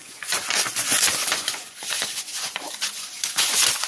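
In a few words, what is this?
paper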